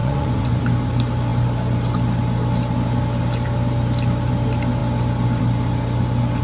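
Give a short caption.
A steady low machine hum, with scattered faint clicks and soft eating sounds from a plastic spoon scooping leche flan out of a plastic container and chewing.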